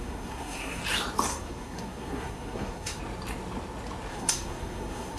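A person chewing a mouthful of boiled bamboo shoot close to the microphone: soft wet mouth clicks and crunches, a small cluster about half a second in, then single clicks every second or so.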